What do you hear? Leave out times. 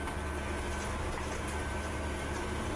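Interior sound of a moving Stagecoach bus: a steady, loud low engine drone with road and body noise.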